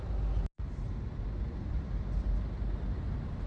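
Car cabin noise from inside a car: a steady low rumble of engine and road. About half a second in, it cuts out completely for a split second.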